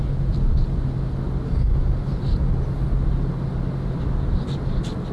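A steady low mechanical hum over a low rumble, swelling briefly about one and a half seconds in, with a few faint light ticks.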